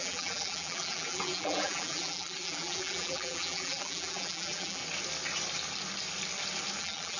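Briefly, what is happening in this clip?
Dried split milkfish (dinaing na bangus) frying in hot oil in a pan: a steady sizzle.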